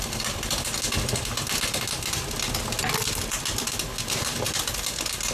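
Onion pieces dropped by hand into a blender jar onto chopped peppers, a run of light clicks and taps with a louder clatter at the start and a sharp knock about three seconds in.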